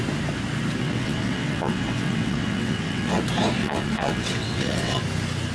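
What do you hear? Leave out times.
A wooden-handled ladle stirring in a clay cooking pot and knocking against it, about half a dozen sharp knocks, a few with a short ringing tone, over a steady low rumble.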